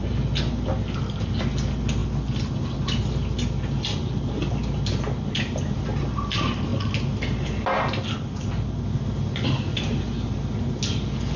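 Eating sounds of fried chicken being chewed and pulled from the bone by hand: scattered small smacks and clicks, with one sharp knock about seven and a half seconds in, the loudest sound.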